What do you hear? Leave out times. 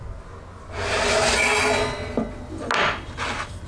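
Wood being worked by hand.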